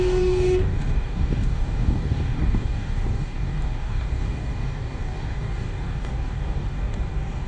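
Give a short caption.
Steady low rumble of a car's engine and tyres heard from inside the cabin while driving on a highway.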